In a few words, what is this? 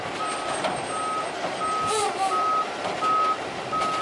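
reversing alarm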